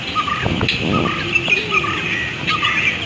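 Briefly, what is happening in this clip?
Marsh sounds.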